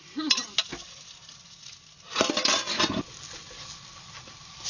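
Spatula scraping and tapping against a frying pan as a large pancake is worked loose, the batter sizzling quietly; near the end a much louder sizzle sets in.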